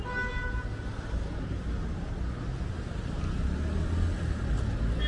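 Street traffic: the low rumble of passing motor vehicles, getting somewhat louder in the second half, with two short high-pitched tones, one just after the start and one near the end.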